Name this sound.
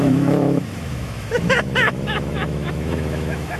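car engine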